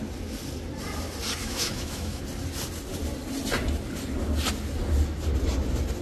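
Black plastic bag crinkling and rustling as raw mutton pieces are shaken out of it into an aluminium pot, with a few sharp crinkles about one and a half, two and a half, three and a half and four and a half seconds in. A low rumble builds near the end.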